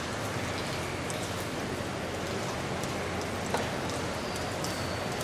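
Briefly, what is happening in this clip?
Steady rushing hiss of outdoor ambient noise.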